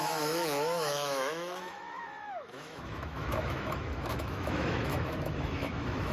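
A dirt bike engine revving, its pitch wavering up and down and then dropping away about two and a half seconds in. Then a handheld power saw buzzes steadily as it cuts through a Honda CRF dirt bike's plastic bodywork near the rear wheel.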